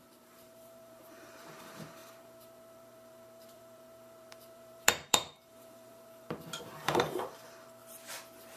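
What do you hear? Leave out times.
Sharp metallic strikes of a mallet on a metal leather tool held on leather over a brass plate.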